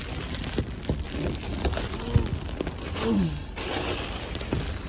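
Plastic wrapping on Christmas ornaments crinkling and rustling irregularly as the wrapped ornaments are handled and shifted about.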